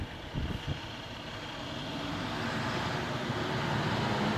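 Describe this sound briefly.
A vehicle passing by.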